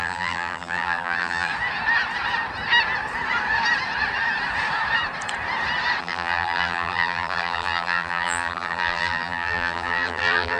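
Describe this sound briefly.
Large flocks of migrating geese honking overhead.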